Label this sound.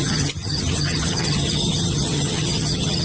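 insects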